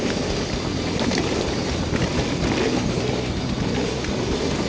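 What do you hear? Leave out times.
Mountain bike rolling fast down a dirt trail: steady tyre noise and rattle over the dirt, with wind rushing over the microphone.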